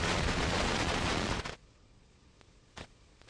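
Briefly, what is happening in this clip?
Loud bursts of radio static in the FPV video receiver's audio, crackling in and out over a faint steady hiss.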